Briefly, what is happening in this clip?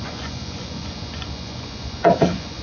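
Small objects being handled and set down on a worktable.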